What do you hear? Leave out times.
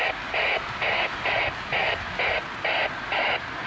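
Lionel MPC O-scale model locomotive running on the layout.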